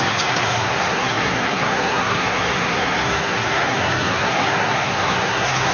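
Steady background hiss with a faint low hum, and a few soft crinkles of paper being folded by hand near the start.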